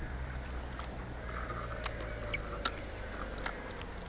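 Small spinning reel being cranked to wind in line, with scattered sharp clicks and a faint whirr, over a low rumble.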